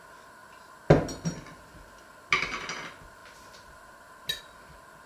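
Glass pickle jar and its metal lid handled on a wooden board: a sharp knock with a smaller one just after, then a ringing clatter of the lid. Near the end a fork clinks once against the glass jar.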